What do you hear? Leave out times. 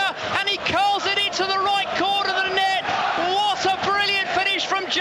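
A man's voice shouting and yelling excitedly in quick, high-pitched bursts without clear words, over crowd noise from the stadium.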